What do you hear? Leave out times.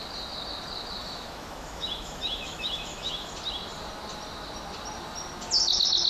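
Songbirds singing.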